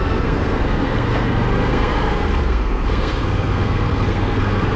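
Motorcycle engine running at steady road speed under wind and road noise, with a brief drop in engine pitch about halfway through.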